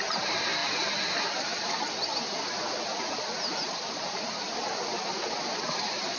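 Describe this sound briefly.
Small songbirds giving brief, thin, high call notes, several times and some in quick runs of three or four, over a steady outdoor hiss.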